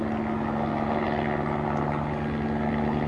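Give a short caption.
Eurocopter AS350 Esquilo helicopter flying overhead: the steady hum and whir of its turbine and rotors.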